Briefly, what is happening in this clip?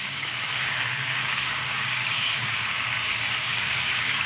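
Yogurt-marinated chicken pieces sizzling steadily in hot oil while a metal spatula stirs them.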